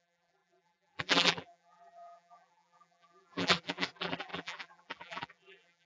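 Computer keyboard keys clattering: a short quick flurry about half a second in, then a run of irregular rapid clicks for about two seconds past the middle.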